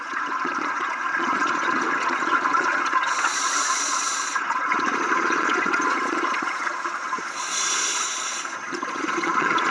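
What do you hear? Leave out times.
Scuba diver breathing through a regulator, heard underwater.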